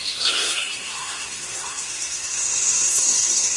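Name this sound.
birds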